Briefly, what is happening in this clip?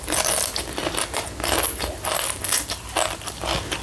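Chewing and crunching of crispy fried mushroom and raw vegetables, with sharp crackly bites that come in clusters between steadier chewing.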